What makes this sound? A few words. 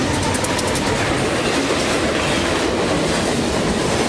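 freight train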